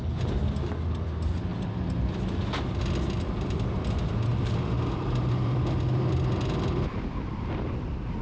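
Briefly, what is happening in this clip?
Chevrolet Kodiak C4500 ambulance truck driving: engine hum and road noise inside the cab, the engine note shifting in pitch.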